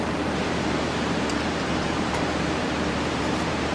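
Steady, even rushing background noise, with a few faint small metallic clicks as bolts are handled at the driveshaft flange.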